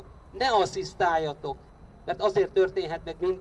Demonstration for Ahmed, Budapest - Demonstration Speeches for Ahmed
There are three contributions on Hungarian and English: by the Migrant Solidarity Group of Hungary, by Amnesty International and by Arpad Shilling, a director from Budapest.